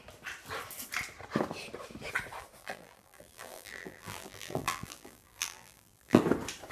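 Rhodesian ridgeback, husky, dingo and pitbull cross dog at play, making a string of short, irregular sounds, with a louder one about six seconds in.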